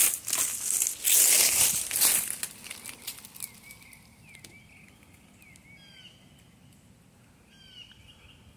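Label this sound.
leaf litter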